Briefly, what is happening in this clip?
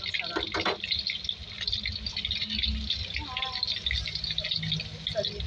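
Battered shrimp tempura deep-frying in hot oil in a pan, the oil sizzling and crackling steadily.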